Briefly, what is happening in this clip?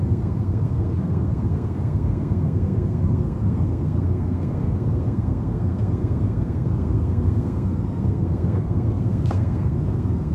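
Steady low background rumble with no clear source.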